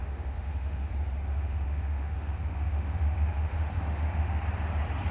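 Low, steady rumble of an approaching freight train led by diesel locomotive MEC 7622, slowly growing louder.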